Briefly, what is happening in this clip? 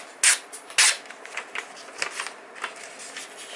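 A kitchen knife with a mirror-polished edge slicing through a glossy catalogue page to test its sharpness: a long run of short hissing cuts.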